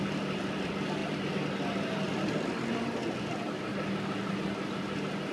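Engine of a Venetian waterbus (vaporetto) running steadily under way, a constant low hum over a noisy rush, heard from on board.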